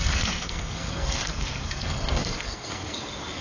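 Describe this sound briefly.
An old steel upright bicycle clicking and rattling as it is handled and laid down in the grass.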